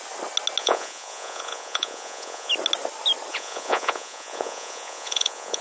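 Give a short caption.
Sharp knocks and taps, some with a short metallic ring, from mending chicken-wire fence netting at its base with wire and staples.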